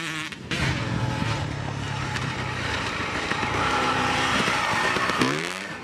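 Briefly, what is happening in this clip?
Suzuki RM 250 two-stroke motocross engine, without its FMF exhaust fitted, revving hard under acceleration, its pitch climbing and holding several times with short breaks between.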